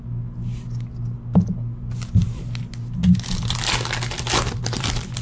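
Foil wrapper of a sealed football card pack being torn open and crinkled, the crackle densest in the middle. It comes after a few light taps of cards being set down on the table.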